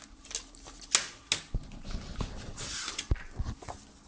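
Standard plastic CD jewel case being opened and handled: a series of sharp plastic clicks and snaps at uneven intervals, with a short rustle as the paper booklet is slid out.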